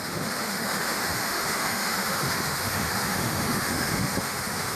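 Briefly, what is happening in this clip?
Tractor engine running under load while its front-mounted reaper's cutter bar and chain drive cut standing wheat.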